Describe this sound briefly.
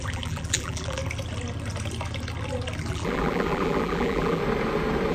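Hot-spring water trickling and lapping in an outdoor rock bath, with a couple of sharp little knocks.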